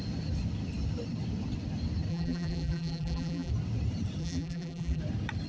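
Steady low rumble of engine and airflow noise inside a jet airliner's cabin during the landing approach, flaps extended.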